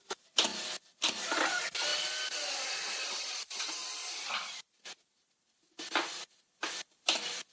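A pneumatic brad nailer fires several short sharp shots into pine slats in the second half, the loudest near the end. Earlier there is a continuous noisy sound lasting about three seconds while the slats are handled and pressed into place.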